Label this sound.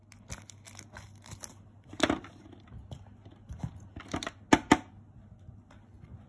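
plastic packaging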